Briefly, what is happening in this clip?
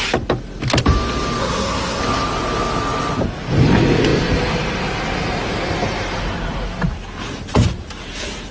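Cabin controls of a Mercedes-Maybach S-Class being worked by hand: a run of sharp clicks and taps from switches and vent slats.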